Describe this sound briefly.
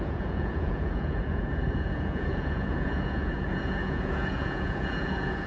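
Amtrak Northeast Regional train, a locomotive and Amfleet coaches, rolling past along the platform with its wheels squealing on the rails.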